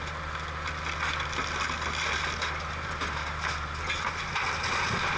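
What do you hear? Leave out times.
Link-Belt excavator's diesel engine running steadily while its bucket tears into a wood-frame house, with sharp cracks and crashes of breaking timber and falling debris.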